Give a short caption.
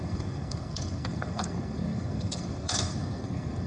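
Saw chain and guide bar clinking and rattling as they are handled and fitted onto a chainsaw, with scattered sharp metal clicks.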